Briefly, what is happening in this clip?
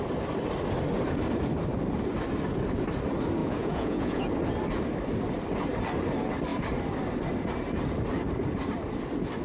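Heritage passenger train on the move, heard from a carriage window: steady running noise with the carriage wheels clicking over the rail joints.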